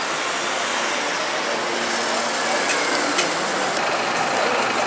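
Busy city road traffic passing close: cars, a black cab and a red double-decker bus driving by, with steady engine and tyre noise.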